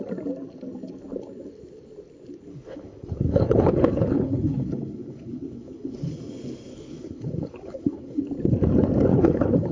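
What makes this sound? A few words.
scuba regulator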